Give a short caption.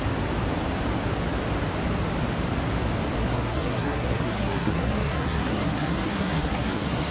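Steady, loud rushing noise with a faint low hum underneath that wavers in pitch.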